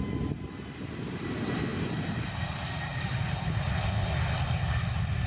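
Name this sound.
jet airliner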